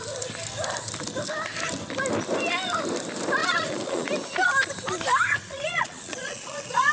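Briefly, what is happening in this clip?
Excited shouts and calls from a young child, with other voices around.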